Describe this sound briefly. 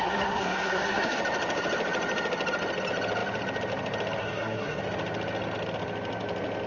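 Tracked armoured vehicle driving over dirt.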